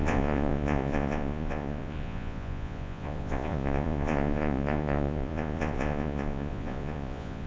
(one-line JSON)
{"title": "Punto Franco Nord, Trieste, Italy - wind moves iron gate", "date": "2013-09-11 15:30:00", "description": "Trieste, punto Franco Nord, abandoned former stables building, wind is moving the iron gate, heard inside the building.\n(SD702, AT BP4025)", "latitude": "45.67", "longitude": "13.76", "altitude": "3", "timezone": "Europe/Rome"}